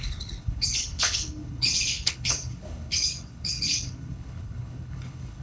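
Small birds chirping in quick clusters of short, high calls, with one sharp click a little over two seconds in.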